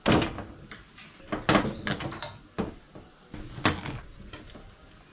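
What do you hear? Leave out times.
Cleaver chopping a pumpkin on a stainless steel sink drainboard: a string of irregular sharp chops.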